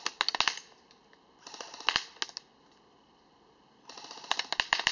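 ICS SIG 552 Sportline airsoft electric gun (AEG) shooting three short bursts of rapid clicks, each about a second long, at a paper target.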